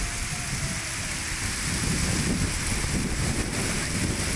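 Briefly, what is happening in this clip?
Wind buffeting the microphone: a loud, uneven low rumble that swells and dips in gusts.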